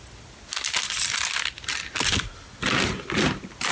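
Plastic packaging crinkling and rustling in irregular bursts as it is handled, starting about a second in.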